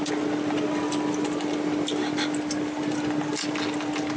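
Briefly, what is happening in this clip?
Close-up eating sounds: wet chewing and lip-smacks as roast chicken is eaten by hand, scattered sharp clicks.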